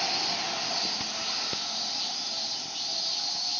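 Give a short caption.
Seibu 20000-series electric train passing close by. Its wheels clack in pairs over the rail joints, and the traction motors whine, rising in pitch as it gathers speed.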